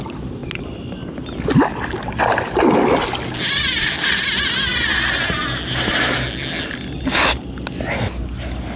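A hooked fish splashing at the surface in the shallows, with a few short splashes and then a longer stretch of splashing about three seconds in that lasts a few seconds.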